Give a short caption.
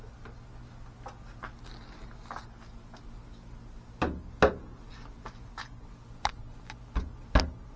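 Knocks and taps on wooden workpieces.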